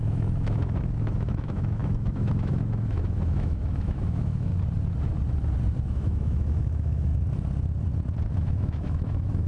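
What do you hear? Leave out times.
Harley-Davidson V-twin motorcycle engine running under way, its note shifting in pitch a few times, with wind noise buffeting the onboard camera's microphone.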